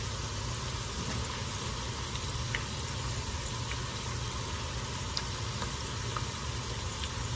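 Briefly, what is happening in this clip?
Tortilla chips frying in hot oil in a skillet: a steady sizzle over a low hum, with a few short clicks as the pieces are turned with tongs.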